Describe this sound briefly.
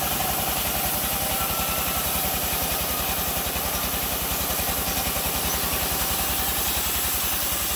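Engine-driven sawmill running steadily, its engine and saw drive droning throughout, with a high hiss from the saw as wattle-wood planks are fed through.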